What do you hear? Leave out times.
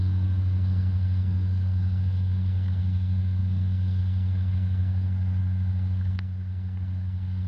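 Self-propelled potato harvesters at work: a steady diesel engine drone with a broad machinery clatter on top.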